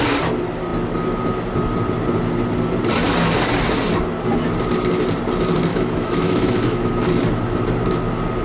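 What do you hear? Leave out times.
Industrial flatbed sewing machine stitching in short runs over the steady hum of its motor, with two louder spells of stitching.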